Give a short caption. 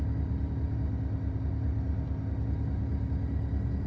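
City bus running, heard from inside the passenger cabin: a steady low rumble with a whine that slowly rises and falls in pitch as the bus speeds up and slows.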